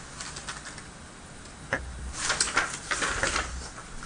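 A folded paper instruction sheet rustling and crinkling as it is handled and unfolded, in a few short spells, the busiest about two to three and a half seconds in.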